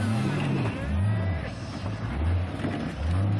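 Off-road competition buggy engines revving hard and easing off again and again, the pitch rising and falling four or five times as the buggies climb a dirt track.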